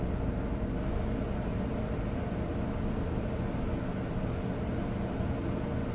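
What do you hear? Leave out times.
US Elevator traction elevator car travelling upward: a steady hum and rumble with several steady tones.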